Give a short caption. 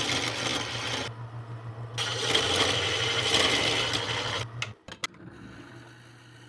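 Wood lathe running with a steady motor hum while a hand-held turning chisel scrapes and cuts a spinning hardwood blank.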